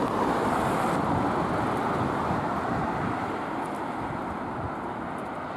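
Road traffic: a car driving past, loudest about a second in and slowly fading away.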